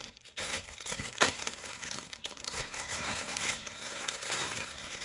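Clear plastic bag crinkling and rustling as it is handled and opened, with a sharper crackle about a second in.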